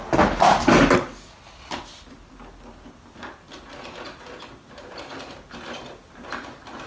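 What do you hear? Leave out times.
Handling noises around a switched-off canister vacuum cleaner and its power cord.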